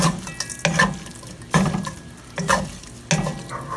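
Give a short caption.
Wooden chopsticks and a wooden spatula tossing bean sprouts in a nonstick wok.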